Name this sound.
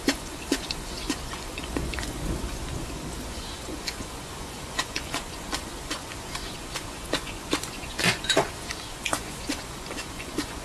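clicks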